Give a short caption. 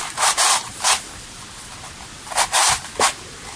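Spartacus, a 3D-printed dodecahedral twisty puzzle, having its layers turned by hand.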